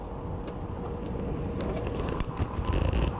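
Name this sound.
car bonnet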